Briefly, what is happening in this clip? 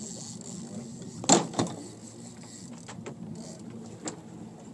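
A boat's engine running with a steady low hum, while the phone is handled.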